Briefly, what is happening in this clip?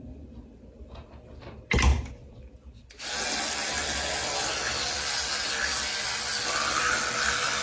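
A sharp click and a knock.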